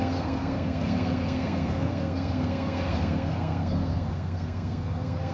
新莊國民運動中心, Xinzhuang Dist., New Taipei City - Construction noise
Construction noise, Birds singing
Sony Hi-MD MZ-RH1 +Sony ECM-MS907